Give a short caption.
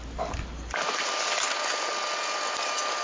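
Scattered light clicks and taps of screws and black aluminium frame parts being handled while assembling a laser engraver's X-axis gantry.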